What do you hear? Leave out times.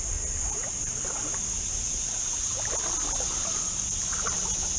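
Creek water splashing and trickling in small irregular bursts, over a steady high-pitched drone of insects.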